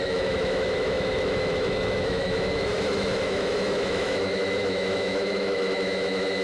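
Radio-controlled model airplane's motor and propeller running steadily at cruise, picked up close by a camera mounted on the plane, with a thin high whine over the drone of the propeller.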